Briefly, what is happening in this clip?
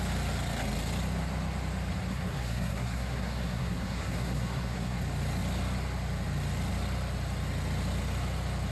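Hudson Oscar 52 portable bandsaw mill running steadily at speed, its gasoline engine driving the spinning band blade as the saw head travels down the track toward the cant.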